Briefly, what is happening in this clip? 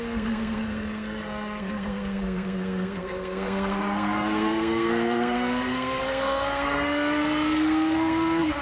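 Radical race car engine heard from the cockpit at racing speed, revving high with a sequential gearbox.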